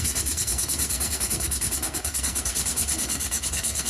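Felt-tip marker scribbling fast back and forth on paper to colour in an area, faint, at about ten strokes a second.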